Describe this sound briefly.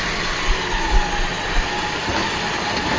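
Electric recovery winch pulling a Suzuki Jimny up a rocky slope.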